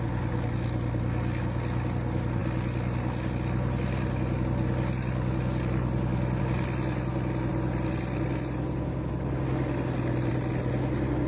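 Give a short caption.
Caterpillar D8 crawler bulldozer's diesel engine running as it pushes a pile of dirt, with a steady, deep engine note throughout.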